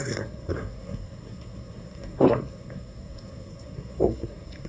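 Close-up sipping and swallowing of tea: a few short, separate mouth sounds, the loudest about halfway through and another near the four-second mark.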